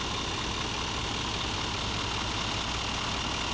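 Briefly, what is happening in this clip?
Scania G450 tractor unit's 13-litre straight-six diesel idling steadily.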